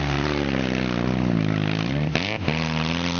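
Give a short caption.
Volkswagen Golf Mk2 rally car's engine. The note falls as the car slows through a gravel hairpin.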